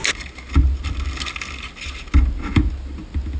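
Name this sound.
plastic bag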